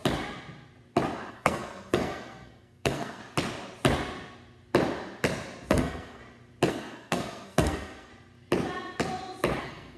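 Metal taps on tap shoes striking a hard studio floor as a dancer repeats shuffle steps: groups of three crisp taps, brush-brush-step, about every two seconds. Each tap rings briefly in the large room.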